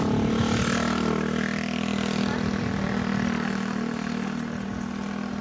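An engine running with a steady hum, with a rush of noise that swells about half a second in and then eases off.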